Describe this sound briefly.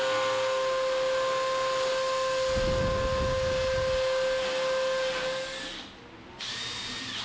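Cordless drill boring into a wall.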